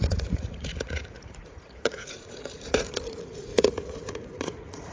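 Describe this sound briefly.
Thin sheet ice being handled in shallow water: scattered sharp clicks, scrapes and small drips and splashes, with low rumbles of wind on the microphone at times.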